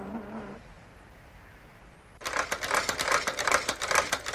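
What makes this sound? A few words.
motor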